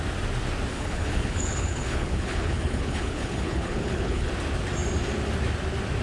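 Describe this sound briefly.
Steady city traffic rumble rising from the busy road below.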